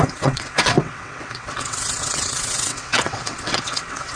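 Ground meat being put into hot oil and seasoned: a few light clicks and knocks of utensils and containers, with a short soft hiss in the middle.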